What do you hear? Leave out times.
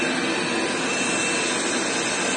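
Roidmi Eve robot vacuum running: the steady whir of its suction fan and brushes, with a thin high whine over it.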